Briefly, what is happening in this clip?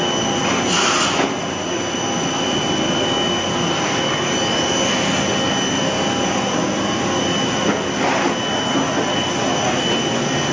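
Steady whir and hum of a powered-up Mazak Integrex-200IV ST CNC turning center standing idle.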